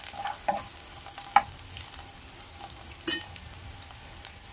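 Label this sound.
frying pan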